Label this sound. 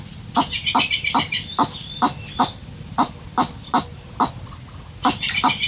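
bird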